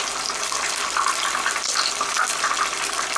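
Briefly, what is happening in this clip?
Hot oil sizzling and crackling with a dense, steady run of small pops as flour-and-aonori-coated tofu deep-fries in a pot for agedashi tofu.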